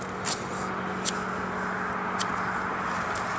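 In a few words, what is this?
vehicle engine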